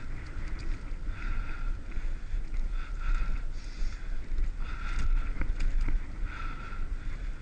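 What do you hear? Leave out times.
Wind rumbling on the microphone of a bicycle-mounted GoPro Hero 3 while riding at speed on a paved trail.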